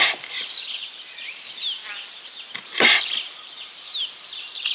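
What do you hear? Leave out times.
Cleaver chopping through a duck's feet on a wooden cutting board.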